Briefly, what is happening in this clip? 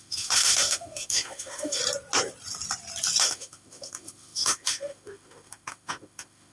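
Cooking at an open wood fire: scattered sharp clicks and light knocks, crackling firewood under an iron griddle mixed with the clink of steel bowls.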